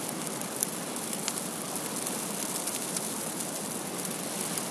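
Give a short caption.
A Christmas tree burning as a bonfire, its fire crackling and popping steadily.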